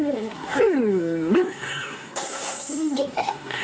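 A toddler's voice: two long hums, each falling in pitch, in the first second and a half, then softer giggly sounds.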